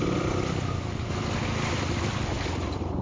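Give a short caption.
Trail motorcycle engine running under way off-road, its revs rising and falling, with a hiss that comes and goes.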